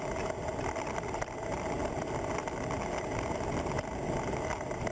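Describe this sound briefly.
Steady rush of wind and road noise on a handlebar-mounted camera's microphone as a road bike rides at speed on smooth tarmac.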